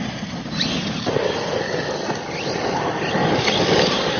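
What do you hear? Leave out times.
Electric RC trucks' motors whining, rising and falling in pitch with the throttle, over the scrabble of tyres spinning through loose dirt and gravel.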